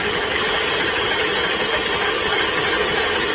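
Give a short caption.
Electric hand mixer running with a steady hum, its beaters mixing butter and sugars in a bowl.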